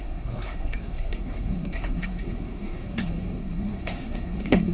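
Small plastic clicks and taps from a laptop hinge cover being pressed and fitted onto the screen hinge: a handful of separate clicks, the sharpest near the end.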